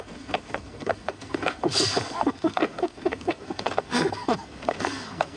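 Horse's hooves clip-clopping steadily as it draws a carriage, about three or four hoofbeats a second, with a man laughing over it a couple of times.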